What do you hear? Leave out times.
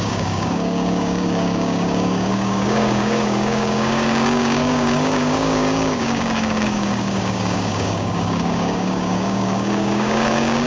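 Dirt late model race car's V8 engine heard from inside the cockpit.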